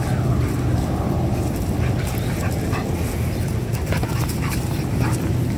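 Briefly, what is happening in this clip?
A Samoyed and a Keeshond puppy play-fighting, with low, continuous growling and occasional whimpers, over a steady background hiss.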